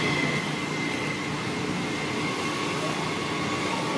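Steady background noise: a low hum with a faint, steady high-pitched whine over it, and no distinct calls.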